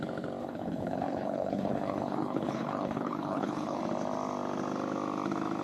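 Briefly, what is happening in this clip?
Chainsaw fitted with a 24-inch bar and full-comp .325 chain, running and cutting into a log.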